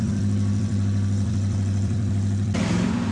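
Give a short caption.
An off-road competition 4x4's engine revs up and down under load while the truck claws through a muddy gully.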